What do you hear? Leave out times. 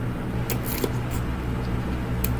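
Mouth sounds of someone sucking the seasoning powder off a rolled tortilla chip (a blue Taki) without chewing: scattered wet clicks and lip smacks.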